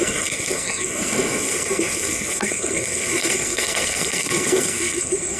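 Soft pats and scuffs of hands working wet clay packed over foil-wrapped food parcels, with one sharp click about two seconds in. A faint, steady, high-pitched tone runs underneath.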